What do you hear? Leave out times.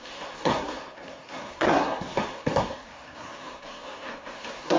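A wooden board knocking against the floor as a person in boots hops and twists on it.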